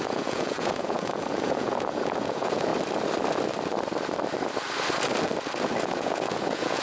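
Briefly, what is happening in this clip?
Riding noise from a moving bike: wind rushing over the microphone with a steady engine-like drone.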